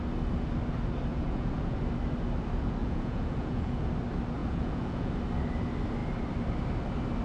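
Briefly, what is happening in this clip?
Steady city street noise: a low rumble of traffic with a constant hum running unchanged underneath.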